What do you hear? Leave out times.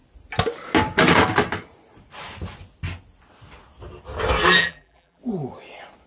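Enamelware plates set down and stir-fry scraped from a pan onto them with a spatula: irregular clinks, clatters and scrapes of metal and enamel.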